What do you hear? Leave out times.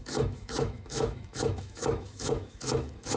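Chinese cleaver slicing green onions into small rounds on a wooden cutting board.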